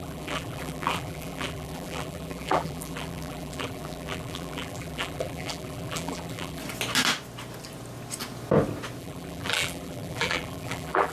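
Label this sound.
tableware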